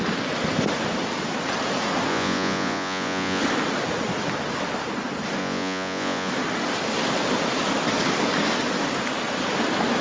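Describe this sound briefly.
Small waves breaking and washing up a shingle beach, the surf rising and falling gently, with some wind on the microphone.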